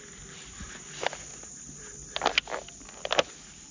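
Steady high-pitched chirring of insects, with a few short clicks and rustles from handling or footsteps near the middle and towards the end.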